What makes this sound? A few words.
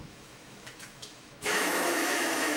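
breath blowing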